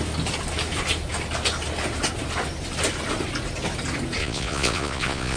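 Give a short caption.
Pigs feeding at a concrete trough.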